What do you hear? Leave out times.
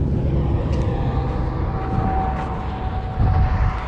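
A motor vehicle passing by.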